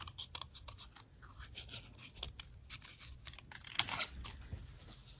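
Small scissors cutting around a paper cutout: faint, quick snips and paper rustles, with a louder snip about three and a half seconds in.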